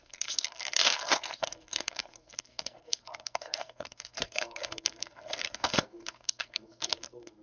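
Plastic-foil wrapper of a trading-card pack being torn open and crinkled by hand, a dense run of crackles and rustles that is loudest about a second in, then the cards being slid out and handled.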